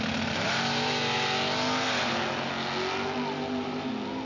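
Two drag-racing cars, a Chevrolet Camaro among them, launch off the starting line at full throttle about half a second in. Their engines rise sharply in pitch, then dip and climb again as they run away down the strip.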